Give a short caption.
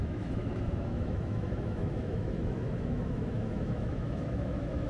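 Steady low roar of bakery equipment running without a break.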